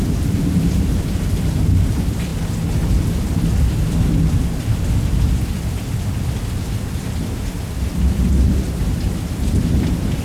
Calot, Azillanet, France - Thunder and rain during summer in South of France
Thunder and rain in south of France during summer, recorded from the balcony of my house.
Recorded by an AB Setup with two B&K 4006 Omni microphones.
On a 633 Sound Devices recorder.
Sound Ref: FR-180812-3